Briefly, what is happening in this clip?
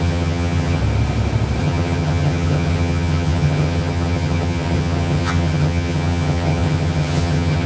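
Cummins ISL9 diesel engine of a 2012 NABI 416.15 transit bus heard from inside the bus, running as a steady low rumble.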